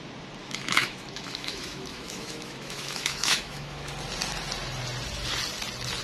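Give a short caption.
Bubble wrap and plastic packaging crinkling as a parcel is pulled open by hand, with a few sharp crackles.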